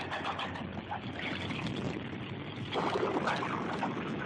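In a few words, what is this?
excavator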